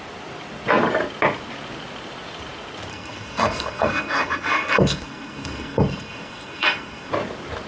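Fork on a wooden serving board, cutting into baked pork ribs. There are a few sharp taps, a cluster of scraping and clicking a little over halfway through, and a last louder tap near the end.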